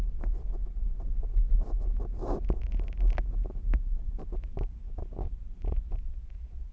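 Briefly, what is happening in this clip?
Low, throbbing rumble inside a moving car, with scattered light clicks.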